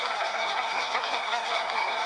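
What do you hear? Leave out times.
Vintage South Bend 14-1/2" lathe switched on.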